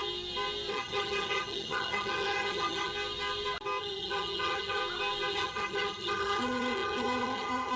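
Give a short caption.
Vehicle horns sounding in long held blasts at several pitches at once.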